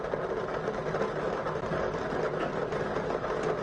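Lottery draw machine running, its numbered balls rattling and clattering against each other and the chamber in a steady, continuous racket.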